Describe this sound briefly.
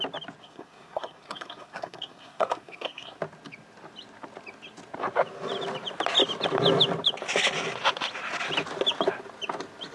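A brood of young chicks peeping and chirping, many short high calls overlapping, with scattered light clicks.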